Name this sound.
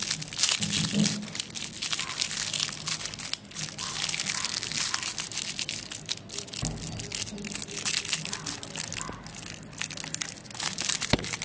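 candy wrapper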